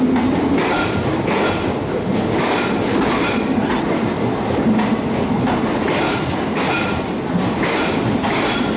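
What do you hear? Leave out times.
Passenger coaches of an express train rolling past on the track, the wheels clicking over the rail joints in a steady repeating clickety-clack under a continuous rumble.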